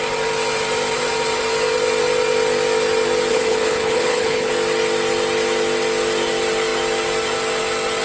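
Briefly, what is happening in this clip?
Cordless jigsaw running steadily as it cuts along a PVC pipe, with a steady whine.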